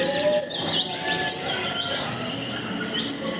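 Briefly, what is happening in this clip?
Recorded cricket chirping from a dark ride's woodland soundtrack, played over loudspeakers.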